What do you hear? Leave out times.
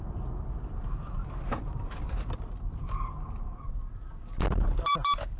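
Steady road and engine rumble of a car driving on a highway.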